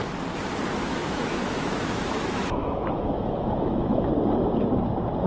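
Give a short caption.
Steady rushing of a mountain stream's cascading water.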